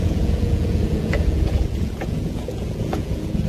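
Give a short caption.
A steady low rumble throughout.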